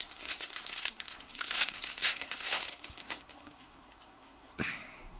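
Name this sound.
pack wrapper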